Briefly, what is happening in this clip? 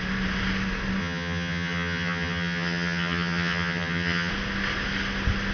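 Small motorboat's engine running steadily at cruising speed, a constant hum, with wind and water rushing past the bow.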